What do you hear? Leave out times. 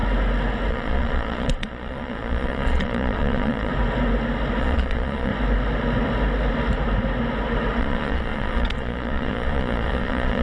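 Wind buffeting the microphone of a handlebar-mounted GoPro on a bicycle riding along at speed, a steady deep rumble with road and tyre noise, broken by a few sharp clicks from bumps.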